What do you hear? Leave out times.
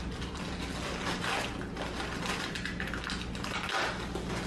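Saltine crackers being snapped by hand and dropped into a glass blender jar, with the crinkle of the cracker sleeve: an irregular run of crisp cracks and light clicks.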